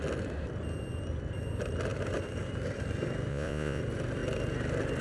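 Honda Activa 3G scooter riding at low road speed, its small engine running under a steady rush of wind and road noise on the mounted camera's microphone. A thin high-pitched tone comes and goes from about half a second in.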